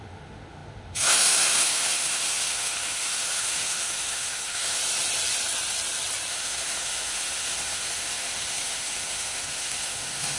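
Wet ground green masala paste hitting hot oil in a steel kadhai: a sudden loud sizzle about a second in, settling into a steady hiss as the water in the paste fries off.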